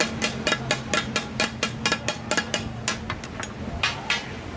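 Two metal spatula-blades clattering rapidly on a flat iron griddle (tawa) as they chop meat for taka tak, the dish named for this sound, at about six strikes a second. The strikes slow near the end and stop, over a steady low hum.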